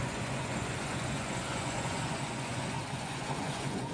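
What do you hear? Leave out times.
Engine of a 1969 Chevrolet Camaro running steadily at low speed as the car rolls slowly past, with a low, even hum.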